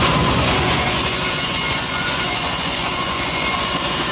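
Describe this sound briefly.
Homemade band sawmill running while teak boards are fed through its blade: a steady machine drone with the blade cutting wood.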